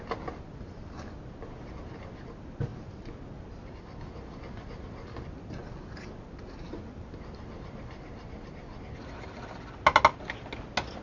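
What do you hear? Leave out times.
Wire whisk beating batter in a bowl, its wires clicking and rattling rapidly against the sides.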